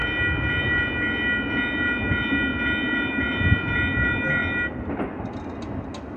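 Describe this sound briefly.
Railroad grade-crossing warning bell ringing steadily over the fading rumble of a passing freight train.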